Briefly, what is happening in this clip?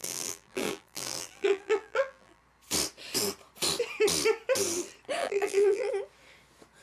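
Imitation fart noises made by people.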